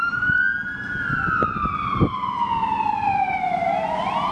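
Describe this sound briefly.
Fire engine's diesel engine running as the truck pulls out and drives off.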